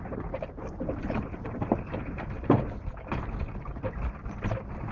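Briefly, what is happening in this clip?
Vehicle moving slowly over rough bush ground, heard from inside: a steady low rumble with frequent knocks and rattles.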